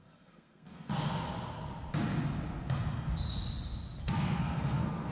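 A volleyball being struck during a rally in a gym hall, about five sharp hits, each with an echoing tail, along with short high squeaks of sports shoes on the hall floor.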